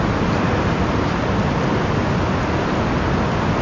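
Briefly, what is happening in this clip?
Steady rushing of a fast river running over rocks and rapids.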